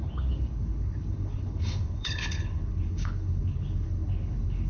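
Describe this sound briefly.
Kitchen utensils clinking and knocking against dishes a handful of times.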